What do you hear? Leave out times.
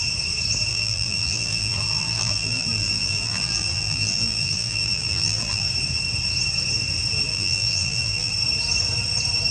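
Steady high-pitched insect drone, the kind a cricket or cicada chorus makes, with short rising chirps scattered over it and a low rumble of background noise underneath.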